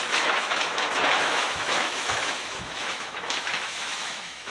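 Thin plastic sheeting rustling and crinkling as it is handled and held up against a ceiling beam; the rustle is loud and uneven, easing a little partway through.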